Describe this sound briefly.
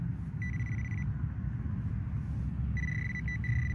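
Handheld metal-detecting pinpointer sounding a steady high tone that keeps cutting in and out as the probe is worked through wood mulch over a buried coin: the tone is its target alert. A low rumble runs underneath.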